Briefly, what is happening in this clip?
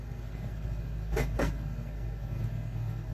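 A Phillips screwdriver unscrewing the battery cover of a plastic Star Wars Black Series clone trooper helmet, with hard plastic clicks and knocks.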